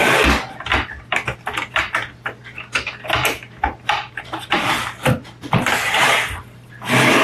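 Screws being backed out of the side of a fuser unit's plastic case with a screwdriver: a run of small clicks and taps, broken by four short noisy bursts of about half a second each, the loudest near the end.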